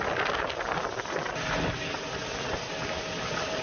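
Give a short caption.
Boat engine running under way, with wind buffeting the microphone.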